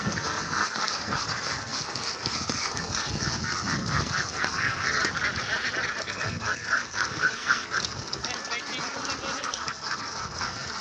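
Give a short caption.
A large flock of domestic ducks quacking continuously, many birds calling over one another in a steady, dense chatter.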